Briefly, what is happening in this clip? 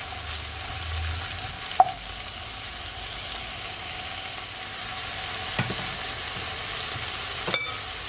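Sliced peppers, carrot and onion sizzling in oil in a nonstick wok, with a steady hiss.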